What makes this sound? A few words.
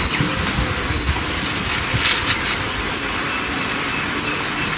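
chirping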